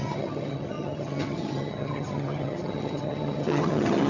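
Steady hum inside a C751A North East Line train cabin at a station stop, with a sudden loud burst near the end as the doors open, and louder noise after it.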